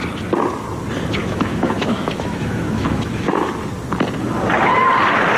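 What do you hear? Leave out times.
Tennis racquets hitting the ball in a rally on a hard court.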